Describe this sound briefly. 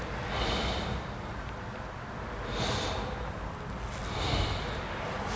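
A person breathing audibly through the nose close to the microphone.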